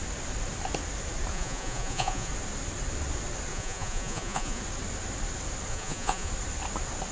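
Computer mouse clicking: about eight short, sharp clicks at irregular intervals, some in quick pairs, over a faint steady high-pitched whine.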